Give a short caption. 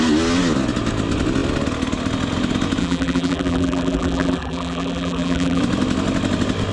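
A Husqvarna TE250i's single-cylinder two-stroke engine under way on a dirt bike, its pitch rising and falling again and again as the throttle is opened and rolled off.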